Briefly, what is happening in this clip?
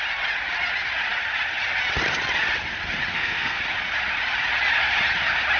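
Large flock of little corellas screeching: a dense, continuous din of harsh overlapping calls.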